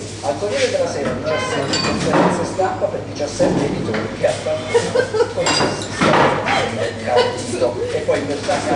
koeln, luebecker str, italian bar - closing time
31.01.2009 1:50, trattoria celentano, nice italian restaurant bar, it's late, closing time, voices
Köln, Deutschland, 31 January 2009